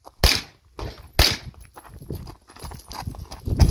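Two shots from a pistol-caliber carbine, about a second apart, each sharp with a short ringing tail. A steady outdoor background noise rises near the end.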